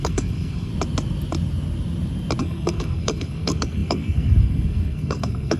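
Low steady rumble of road traffic, swelling a little about two-thirds of the way in, with irregular sharp clicks scattered over it.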